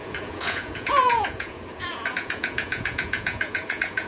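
Plastic toy's ratchet mechanism being worked by hand: a few scattered clicks, then a fast, even run of clicks, about eight a second, that stops a little before the end.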